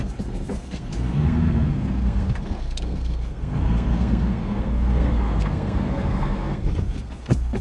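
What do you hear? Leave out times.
Ford Ranger 4x4 pickup's engine revved in repeated surges as the throttle is pumped, heard from inside the cab; the wheels are spinning without grip in mud, so the truck is stuck.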